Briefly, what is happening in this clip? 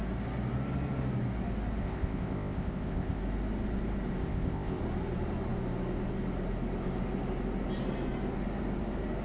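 Cabin sound of a Scania CNG articulated city bus with a ZF Ecolife automatic gearbox on the move: a steady low engine and drivetrain hum under road noise.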